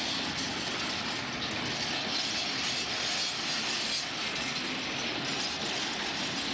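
Freight train of boxcars rolling past close by, steel wagon wheels running on the rails with a loud, steady rolling noise.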